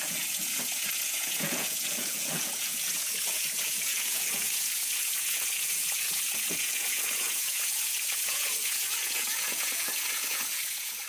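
Water from an outdoor spigot running steadily and splashing over hands and into a metal bowl as produce is rinsed, with a few soft knocks in the bowl.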